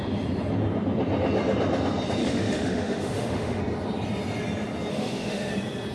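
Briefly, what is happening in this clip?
Double-stack intermodal well cars rolling past close by.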